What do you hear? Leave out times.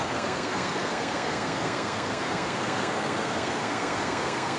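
Fast-flowing river rushing over rocks and rapids: a steady, even rush of water.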